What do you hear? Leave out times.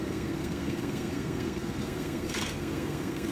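Chicken wings and onions frying in a pan with a steady sizzle, overlaid by scattered clinks and knocks of dishes being handled and washed.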